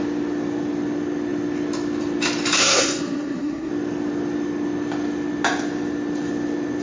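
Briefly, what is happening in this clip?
A metal spoon clinking and scraping against a plastic food container as canned sardines are mashed and seasoned: separate sharp clicks, irregularly spaced.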